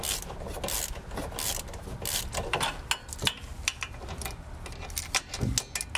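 Socket ratchet wrench clicking in quick runs of strokes while backing out a rusty rear wheel hub bearing bolt, with some scraping from the bolt threads.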